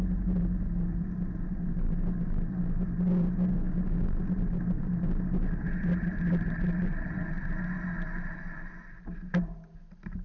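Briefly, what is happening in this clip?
Ride noise of a moving e-bike picked up by a camera mounted on the bike: a steady low drone over road rumble and wind on the microphone, with a couple of sharp knocks from bumps.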